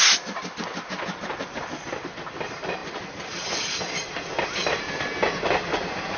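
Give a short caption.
JNR Class C12 steam tank locomotive working hard: a quick, even exhaust chuff that grows louder as it approaches.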